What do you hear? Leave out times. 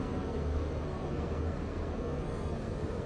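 Cabin sound inside a Mercedes-Benz Citaro O530G articulated bus standing still.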